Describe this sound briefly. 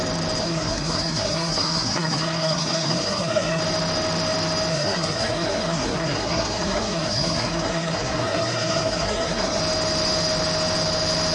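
Helicopter turbine and rotor noise heard from inside the cabin: a loud, steady drone with a constant high turbine whine, running on through lift-off and into flight.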